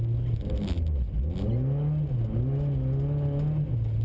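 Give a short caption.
VW Golf GTI rally car's engine heard from inside the cabin, revving up and dropping back again and again through gear changes under hard acceleration. Scattered knocks and clatter come through over the engine.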